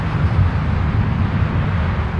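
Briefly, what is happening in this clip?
Airbus A321 freighter's twin jet engines at takeoff thrust on the takeoff roll.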